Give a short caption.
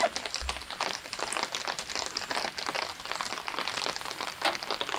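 Tent fabric being handled and shifted during pitching, a dense crinkling and rustling full of quick crackles.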